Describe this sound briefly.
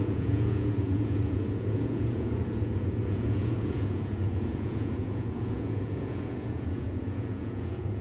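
Pack of Midwest Modified dirt-track race cars racing, their engines revving up and down through the turns.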